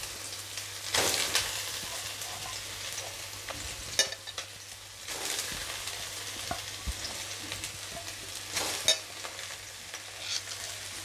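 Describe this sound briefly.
Boiled, squeezed soya chunks sizzling as they fry in a little hot oil in a kadai.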